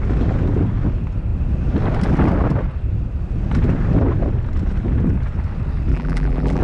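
Wind buffeting the microphone of a camera on a mountain bike riding fast down a rocky dirt trail, with scattered knocks and rattles from the bike and tyres over loose stones.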